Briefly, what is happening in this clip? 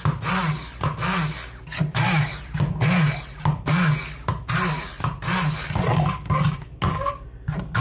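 Handheld stick blender running in a pot of thick chunky sauce.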